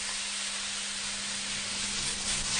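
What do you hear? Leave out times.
Water hissing and sizzling loudly as it boils off in a hot wok around a block of cooked rice. A wooden spatula scrapes and taps against the wok in clusters while the rice is broken up and stirred.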